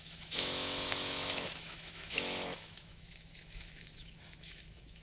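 A small sprayer pump humming steadily while insecticide is sprayed onto a young oil palm's central shoot, with two louder bursts of spray hissing from the lance, about a second long and then a brief one near two and a half seconds in.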